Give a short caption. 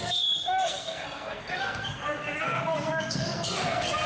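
Basketball game in a gym: a ball bouncing on the hardwood court amid overlapping shouts and chatter from players and spectators, echoing in the large hall.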